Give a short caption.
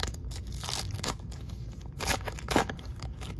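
A baseball card pack's wrapper being torn open at its crimped seal and crinkled back as the cards are pulled out: a run of short, irregular rips and crackles.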